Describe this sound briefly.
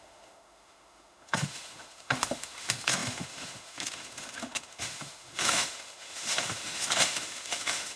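Footsteps through forest undergrowth, with leaves and brush rustling and twigs crackling in uneven bursts.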